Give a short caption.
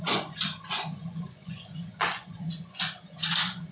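Irregular light clicks and taps, about nine of them, from hands working on the casing and parts of a ceiling-mounted air-conditioner unit, over a steady low hum.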